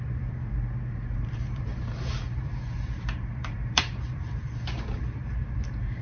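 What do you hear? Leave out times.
A steady low hum of room noise.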